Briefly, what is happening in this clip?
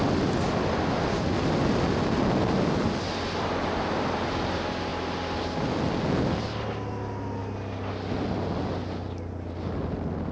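Wind buffeting the microphone of a helmet-mounted camera on a moving quad bike (ATV), with the quad's engine running underneath.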